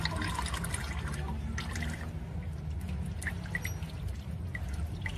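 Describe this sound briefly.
Used engine oil from a 4D56 diesel sump draining into a metal basin: a thin stream trickling into the pool of oil, thinning to separate drips.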